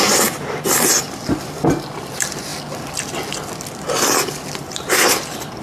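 Close-up eating sounds from someone eating sheep head: four or five short, noisy bursts of mouth noise a second or so apart, with a sharp click about one and a half seconds in.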